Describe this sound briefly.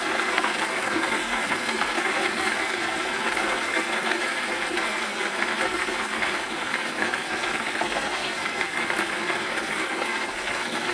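A pork chop frying in hot oil in a lidded Presto electric fryer: a steady sizzle that slowly gets quieter.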